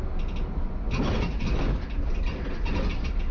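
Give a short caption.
Inside an ADL Enviro400 double-decker bus converted from diesel to hydrogen fuel-cell electric drive.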